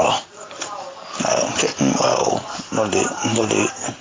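A man's voice in short phrases with pauses between them, after a brief lull near the start.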